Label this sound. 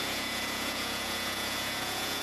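angle grinder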